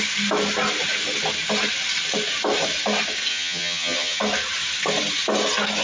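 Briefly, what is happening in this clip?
Sliced onions, green chillies and curry leaves sizzling in hot coconut oil in an aluminium kadai, with the scraping and knocking of stirring against the pan.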